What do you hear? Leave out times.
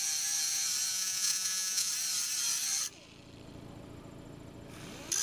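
Small handheld electric grinder with a grinding stone working the dull cutting edge of a steel lawn mower blade to sharpen it. It gives a high motor whine, wavering in pitch, over a grinding hiss.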